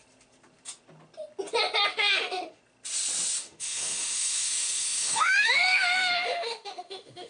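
Silly string aerosol can spraying with a loud hiss, starting about a third of the way in, breaking off for a moment, then running on for a couple of seconds more. Laughter rises over the end of the spray.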